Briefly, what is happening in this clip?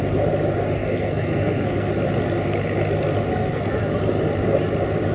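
Low, steady rumble of distant jet aircraft, with a faint, even high ticking over it.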